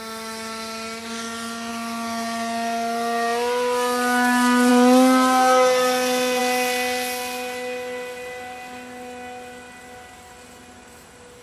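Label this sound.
model plane motor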